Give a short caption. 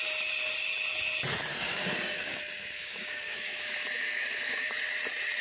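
Small electric air pump whirring steadily as it inflates a Therm-a-Rest NeoAir XTherm sleeping pad.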